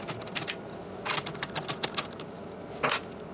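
Scattered light clicks and taps of a socket extension and small bolts being worked out of a Predator 212 engine's plastic air cleaner housing by hand, with one sharper, louder click about two and a half seconds in.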